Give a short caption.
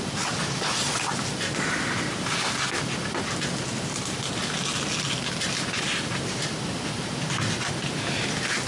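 Craft materials being handled.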